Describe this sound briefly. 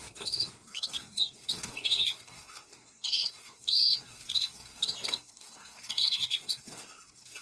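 Aviary of canaries and young greenfinch hybrid chicks: wings flutter as the birds flit between perches, with many short, high chirps and call notes scattered throughout.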